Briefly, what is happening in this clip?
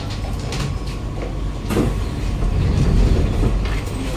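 Steady low rumble inside a Kawasaki-CRRC Sifang C151A metro carriage.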